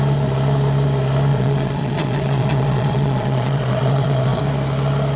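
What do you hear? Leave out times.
JCB 3DX backhoe loader's diesel engine running steadily while the backhoe loads mud into a truck; its steady note dips and comes back a few times. A few short, sharp knocks sound over it.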